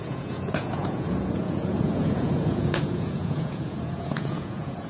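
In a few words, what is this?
finger on paper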